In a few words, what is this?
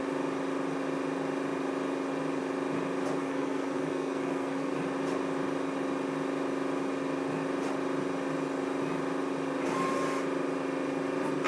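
CNC lathe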